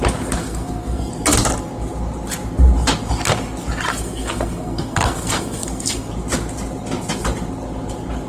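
Plastic rotisserie chicken container being pried open by hand: irregular crackles and clicks of the stiff clear lid and black base, with sharper snaps about one and a half seconds and five seconds in.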